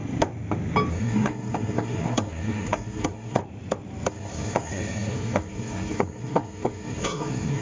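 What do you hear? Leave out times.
Cleaver chopping raw chicken on a wooden log chopping block.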